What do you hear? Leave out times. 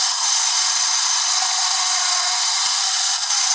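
Quorn tool and cutter grinder's spindle and wheel running with a steady whine and the hiss of grinding, as the wheel grinds primary back relief into the teeth of an Acme tap.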